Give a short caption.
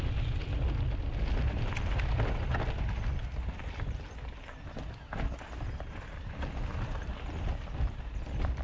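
Mountain bike riding a rough trail: wind buffeting the microphone and tyre rumble, with frequent clatters and knocks from the bike.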